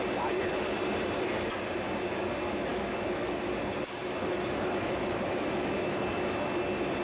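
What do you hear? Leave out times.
Steady industrial hum and rushing noise of a glassblowing hall's furnaces and blowers.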